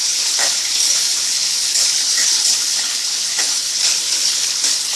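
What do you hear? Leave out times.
Sliced onions, green chillies and curry leaves sizzling in hot oil in a kadai, with a steady high hiss.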